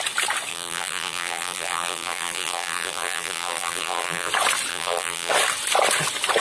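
A hand sloshing and splashing through muddy water in a shallow flooded hole, groping for crabs: many irregular small wet splashes and clicks.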